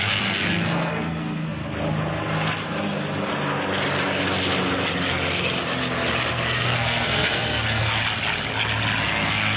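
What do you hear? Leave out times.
WWII propeller fighters, a P-51D Mustang with its V-12 and a P-47D Thunderbolt with its radial engine, droning steadily as they fly past, the engine pitch shifting as they go by.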